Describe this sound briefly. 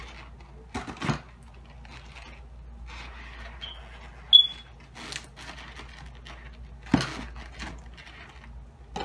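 Hands pulling apart the fibrous, sticky flesh of a cut jackfruit: irregular rustling, peeling and scraping.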